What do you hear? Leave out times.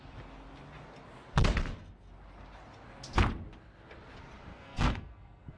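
Footsteps climbing down off the rescue truck's aluminium diamond-plate roof and steps.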